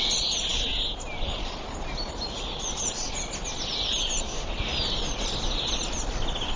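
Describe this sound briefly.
Several birds chirping and singing in many short, quick calls over a steady low outdoor rumble.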